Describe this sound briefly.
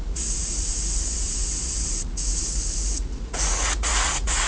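Airbrush spraying in bursts of hissing air while it is cleaned out between colours.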